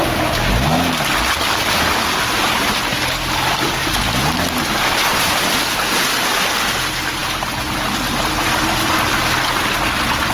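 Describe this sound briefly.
Lifted Jeep JK Wrangler on 37-inch BFGoodrich Mud-Terrain KM2 tires driving through mud and water.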